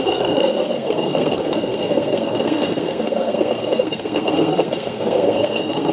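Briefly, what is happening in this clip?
Hand-turned stone quern grinding dried corn kernels: a steady, continuous grinding rumble of the upper millstone turning on the lower one as the kernels are crushed into meal.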